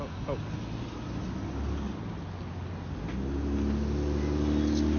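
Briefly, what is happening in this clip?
City traffic noise, steady throughout.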